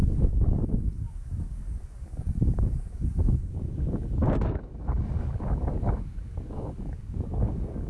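Wind buffeting the microphone of a selfie-stick action camera: a loud, gusty low rumble that swells and dips, with a brief sharper rustle about halfway through.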